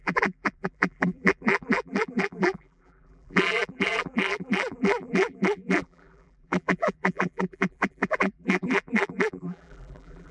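Mallard duck call blown in three runs of quick quacks, the middle run the loudest, calling to draw passing mallards to the decoys.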